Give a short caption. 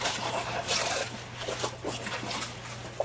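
Crumpled brown packing paper rustling and crinkling as it is pulled out of a cardboard box.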